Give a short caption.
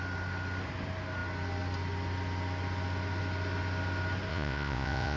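Concrete mixer trucks' diesel engines running with a steady low drone, a thin high-pitched whine held over it.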